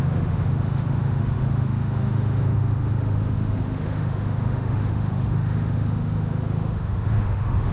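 A steady low hum with a noisy rumble, like an engine running at an even speed.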